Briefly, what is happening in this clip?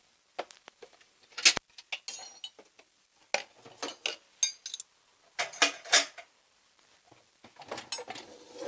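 Stainless steel kitchen utensils (ladles, a slotted skimmer, spoons) clinking and clattering together as they are taken out of a dishwasher rack.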